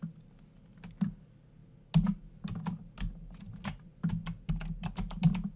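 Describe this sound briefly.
Typing on a computer keyboard, entering a username and password.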